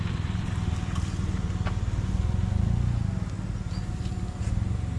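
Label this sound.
car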